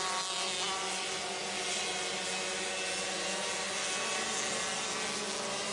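Several 125cc micro sprint car engines racing on a dirt track, a loud, continuous blend of overlapping engine notes whose pitches rise and fall as the cars go through the turn.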